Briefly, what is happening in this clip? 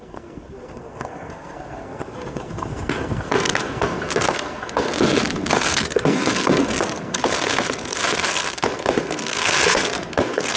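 Fireworks display: a few sharp bangs, a brief lull.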